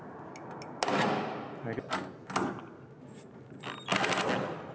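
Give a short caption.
Clicks and metallic knocks of a spanner and socket working steel bolts on a Land Rover soft-top hoop bracket.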